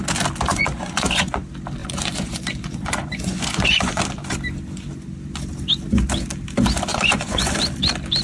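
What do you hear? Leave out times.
Guinea keets peeping in short, high chirps.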